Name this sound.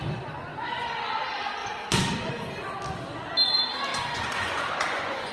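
volleyball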